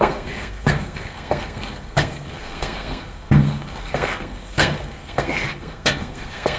berlin, zionskirche, narrow stairway up the tower, squeaking leather jacket
Zionskirchstr., Berlin, Germany, 20 March 2011